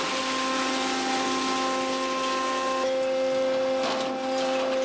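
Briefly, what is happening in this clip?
Fish-processing machinery on a fishing boat running with a steady droning hum over a mechanical rattle.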